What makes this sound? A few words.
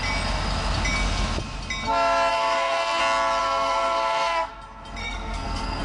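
train horn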